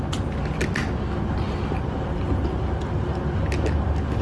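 A few sharp clicks from a plastic water bottle being handled, the loudest about a second in, over a steady low room hum.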